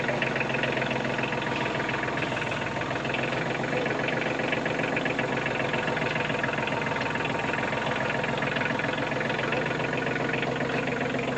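Kubota compact tractor's diesel engine running at a steady speed.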